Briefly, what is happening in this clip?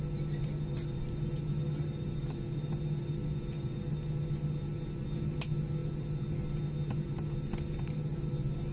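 Cabin noise of a jet airliner taxiing after landing: the underwing turbofan engines give a steady low hum with a few faint clicks.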